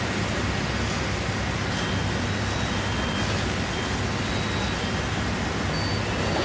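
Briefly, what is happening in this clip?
Fire apparatus engine running steadily to power the pumps, with the hiss of hose streams spraying.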